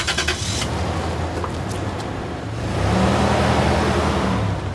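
A car engine running as the car drives by, swelling to its loudest about three seconds in and easing off near the end. A quick rattle of sharp clicks comes at the start.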